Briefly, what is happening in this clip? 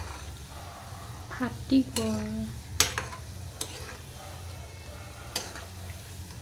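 Gulab jamun dough balls frying in hot oil in a small steel kadai, a steady sizzle, with a steel ladle clinking and scraping against the pan at irregular moments as the balls are turned.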